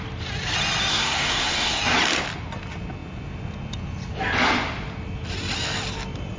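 Electric drill driving self-drilling wafer-head screws through a steel bracket into a square steel tube frame, in three short runs. The first run ends in a brief loud peak, and a short burst comes between the runs.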